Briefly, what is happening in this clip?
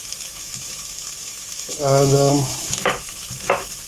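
Chef's knife chopping courgettes on a wooden chopping board: six sharp chops, two spaced apart early.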